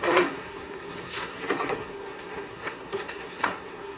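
Cooling-fan assembly of a 2007 Toyota Camry being worked down into place beside the radiator, its plastic shroud knocking and scraping against the parts around it: about five light, irregular knocks and clicks.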